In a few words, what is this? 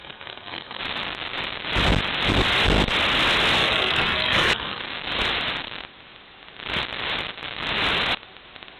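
radio static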